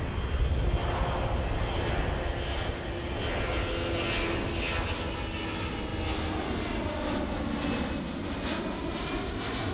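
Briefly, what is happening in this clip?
Boeing C-17A Globemaster III's four Pratt & Whitney F117 turbofans at climb power as the jet flies past and away.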